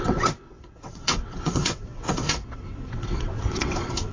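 Sharp metallic clicks and clinks from a Hornady Lock-N-Load AP progressive reloading press being cycled to drop a fresh powder charge into a brass pistol case, then the case being slid out of the steel shell plate. About five distinct clicks come in the first two and a half seconds, with fainter clinks near the end.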